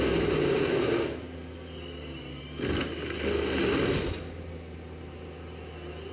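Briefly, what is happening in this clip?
Cat compact track loader's engine running with a steady hum, and its forestry mulcher drum grinding into a stump and brush in three loud spells.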